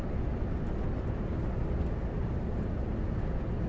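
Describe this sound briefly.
Steady engine and road noise inside the cab of a semi-truck tractor unit driving without its trailer.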